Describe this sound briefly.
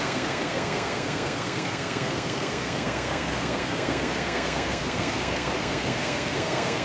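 Steady rushing background noise, even and unbroken, with no distinct events.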